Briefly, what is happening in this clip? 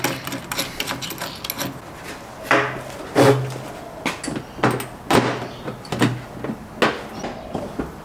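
Runs of clicks, taps and knocks from handling the plastic Safari snorkel body while its upper mounting bracket and stainless mounting studs are fitted.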